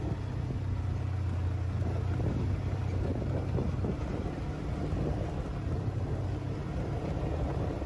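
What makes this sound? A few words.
vehicle engine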